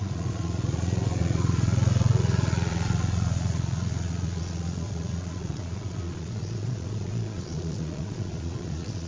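A motor vehicle engine running with a steady low hum that swells to a peak about two seconds in, then fades back down.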